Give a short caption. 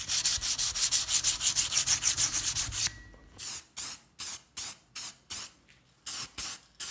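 Hand sanding the primed steel handle of a corner pipe wrench with a sanding pad.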